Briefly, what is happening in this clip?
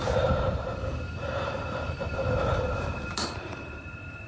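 Uneven low rumble of a handheld phone being moved about in a quiet room.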